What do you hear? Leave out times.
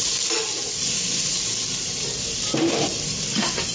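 Red onion, garlic and ginger sizzling in hot oil in a stainless steel pot while being sautéed, with a utensil scraping and clicking against the pot at irregular moments as the aromatics are stirred.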